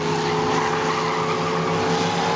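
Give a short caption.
Engines of a pack of old sedans, linked in three-car crazy-train racing trains, running hard around an oval track. Several engine notes overlap and rise and fall in pitch as the cars work through the laps.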